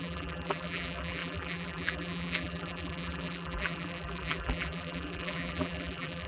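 A bearded dragon crunching a superworm: scattered small crisp clicks, the sharpest nearly two and a half seconds in, over a steady low background hum.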